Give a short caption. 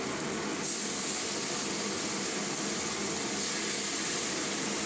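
Steady sizzling hiss as browned chicken pieces are pushed with chopsticks from a hot frying pan into a clay pot.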